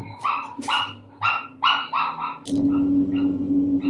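A dog barking: about six short, high yaps in quick succession, then a steady low hum takes over near the three-second mark.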